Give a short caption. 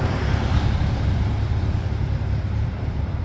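Street traffic.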